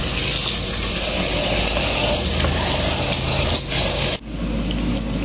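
Tap water spraying from a kitchen faucet aerator into a plastic basin of leafy greens as a hand swishes them. It cuts off abruptly about four seconds in, giving way to a quieter steady hiss.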